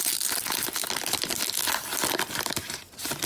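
Foil trading-card pack wrapper crinkling and tearing as it is pulled open by hand, a dense run of crackles that thins out near the end.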